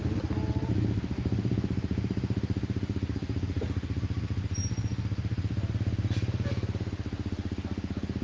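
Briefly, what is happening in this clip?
A small engine idling steadily nearby, a low even hum with a fast pulsing beat.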